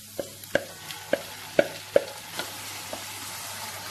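A wooden spoon knocking several times against a blender jug as tomato and garlic purée is scraped out into a pan, over the steady sizzle of ground meat frying. The knocks come in the first two and a half seconds; after that only the sizzle goes on.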